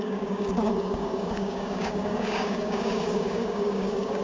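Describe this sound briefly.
Honeybees buzzing close up among the hive frames. A few knocks and bumps come first.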